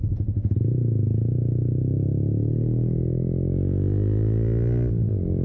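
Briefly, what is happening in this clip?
Yamaha MT-15's single-cylinder engine running through an Akrapovic exhaust, cruising steadily on the move.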